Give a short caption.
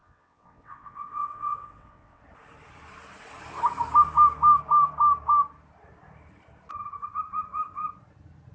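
Zebra dove (perkutut) cooing in rapid runs of soft, evenly spaced notes: four phrases, the first and third the loudest.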